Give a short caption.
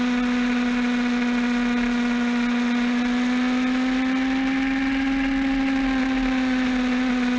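Honda Hornet inline-four motorcycle engine running at a steady highway cruise, heard from on board over a constant rush of wind.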